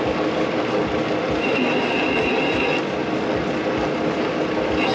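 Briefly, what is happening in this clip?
Vertical milling machine spindle cutting a chamfer into the top of a drilled head-stud hole in an engine block, a steady machining noise that starts abruptly.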